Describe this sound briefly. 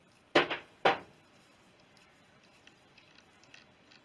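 Sharp clinks and knocks of metal parts and tools being handled while the primary side of a BSA B31 engine is dismantled.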